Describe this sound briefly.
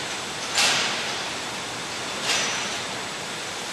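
Steady rushing noise of car-body paint-shop conveyor machinery.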